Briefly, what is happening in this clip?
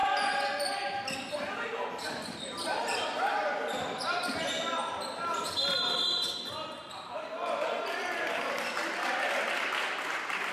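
Spectators and players talking and calling out in an echoing school gym, with a basketball being dribbled on the hardwood.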